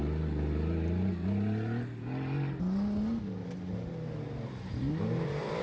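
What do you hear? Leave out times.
Off-road race car engine revving, its pitch rising and falling repeatedly as it accelerates and backs off.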